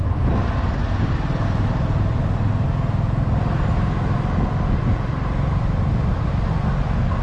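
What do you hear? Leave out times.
Riding a motor scooter through town streets: the small engine running steadily under a heavy wind rumble on the microphone, with passing traffic.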